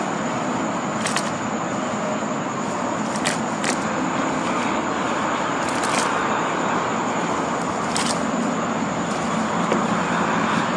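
Young grass being plucked by hand, with about five sharp snaps of stems at irregular intervals over a steady outdoor hiss.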